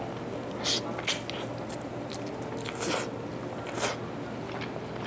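A person eating pieces of braised chicken close to a clip-on microphone: bites and chewing of tender meat. There are a few short, sharp mouth sounds, about a second in, three seconds in and four seconds in.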